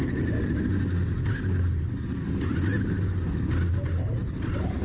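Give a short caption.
Small electric motor and gears of a cheap Yamaha YXZ toy RC car whining, the pitch rising and falling as it speeds up and slows. Under the whine is a loud rumble of its wheels rolling over a hardwood floor, heard close up from a camera riding on the car. The sound drops out briefly a few times.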